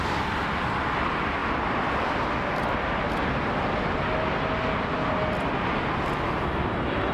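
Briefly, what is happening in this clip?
Boeing 777F freighter's GE90 turbofan engines on final approach: a steady, loud jet rush.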